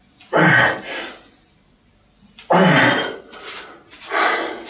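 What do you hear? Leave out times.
A man breathing hard through a set of barbell back squats.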